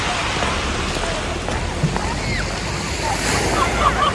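Waves washing on a shingle beach, a steady surf hiss with wind rumbling on the microphone. A few short high chirps come in over it near the end.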